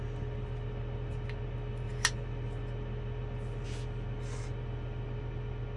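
Fendt tractor engine idling, a steady low hum heard inside the cab, with one sharp click a little over two seconds in as a USB stick is pushed into the terminal's port.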